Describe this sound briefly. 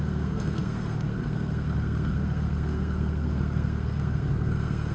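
Steady low drone of a running generator engine.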